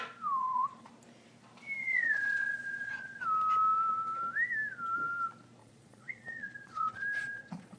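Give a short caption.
A person whistling in several short phrases, the pitch sliding up and down and holding between slides.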